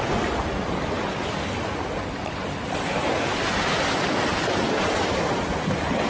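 Sea surf washing on the shore: a steady hiss that swells and fades, loudest a little past the middle.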